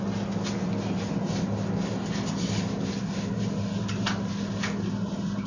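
Soft rubbing and scuffing of a wet cat's fur being scrubbed by hand, with a few faint scratchy ticks, over a steady low hum.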